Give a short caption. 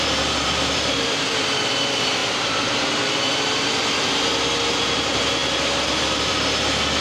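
Inside a Karosa B 961 city bus under way: a steady diesel engine and driveline drone with road noise, and whining tones that rise and fall as the bus changes speed.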